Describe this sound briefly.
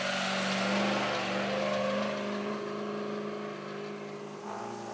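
Trophy Truck engine accelerating away from a pit stop on a dirt track, with the hiss of tyres throwing up dirt.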